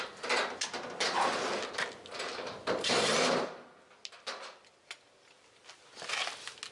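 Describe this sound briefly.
Steel double doors and a metal hasp clanking and rattling in irregular bursts as the hasp is swung and the doors are worked shut.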